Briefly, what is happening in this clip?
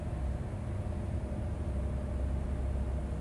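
Steady low hum of running commercial-kitchen machinery: a low rumble with several held tones over it, unchanging throughout.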